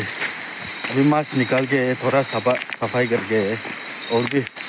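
Insects chirping in a steady, fast-pulsing high trill behind a man's voice talking.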